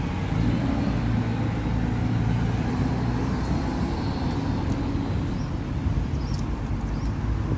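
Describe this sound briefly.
Road traffic going by steadily: a continuous low rumble of engines and tyres.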